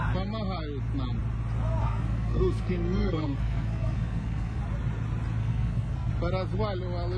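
A person's voice speaking in short, indistinct phrases, with pauses between them, over a steady low hum and outdoor background noise.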